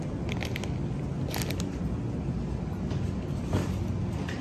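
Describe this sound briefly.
Plastic bag of shredded cheese crinkling in the hand as it is lifted off a shelf and put into a shopping cart, in two spells of crackling, over a steady low background hum.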